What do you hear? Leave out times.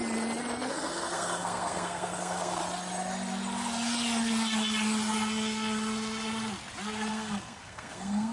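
Feilun FT012 RC racing boat's brushless electric motor whining at a steady high pitch. It drops away several times as the throttle is let off and winds straight back up each time.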